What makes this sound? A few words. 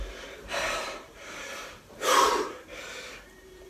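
breathing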